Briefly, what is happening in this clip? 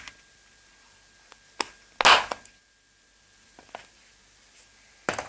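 A handful of short knocks and taps from a black sunglasses case being handled on a wooden table.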